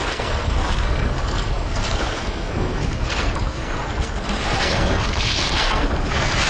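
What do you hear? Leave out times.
Wind buffeting the microphone with a heavy low rumble, over water splashing and sloshing against a sea kayak's hull in choppy sea.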